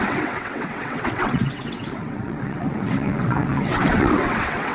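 Water splashing in a swimming pool, a continuous noisy wash with a few sharper splashes.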